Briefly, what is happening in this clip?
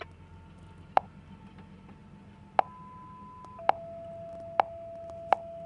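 Emergency-services scanner radio sounding a two-tone dispatch page.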